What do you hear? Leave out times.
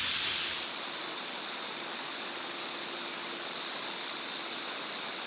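Bath bomb fizzing as it dissolves in a glass bowl of water.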